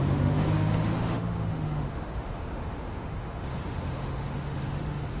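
Street traffic noise with the steady low hum of a running engine. The high hiss drops away abruptly about one and a half seconds in.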